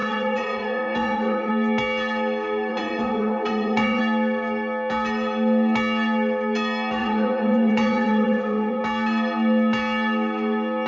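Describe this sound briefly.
Full peal of two swinging church bells, rung by hand ropes and heard close up in the belfry.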